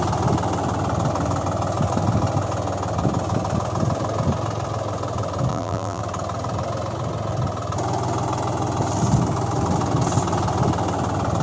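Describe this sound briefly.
Tractor engine running steadily with a low, knocking beat.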